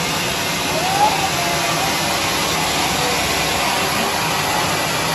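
Homemade circular-saw sawmill running, a steady mechanical noise.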